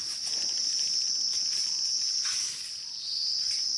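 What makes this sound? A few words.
cicada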